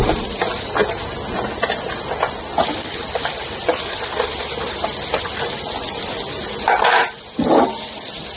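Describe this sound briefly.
Carrots sautéing in a frying pan: a low sizzle.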